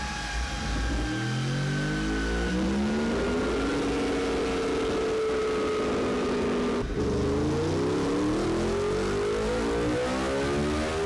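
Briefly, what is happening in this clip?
Yamaha R1M's crossplane inline-four engine running on a rear-wheel dyno during fuel mapping, revving up in long sweeps that level off and hold a steady speed before climbing again.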